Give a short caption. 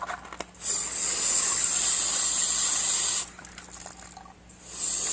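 Cleaning spray hissing into an AK-pattern shotgun, flushing grime out of the gun.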